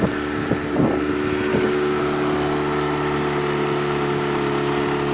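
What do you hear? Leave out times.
A motorboat's engine running steadily under way.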